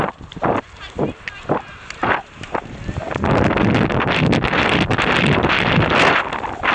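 Pony's hooves striking the soft arena surface in a steady beat of about two to three a second, picked up by a helmet-mounted action camera. From about three seconds in, heavy wind noise on the camera's microphone covers them for several seconds.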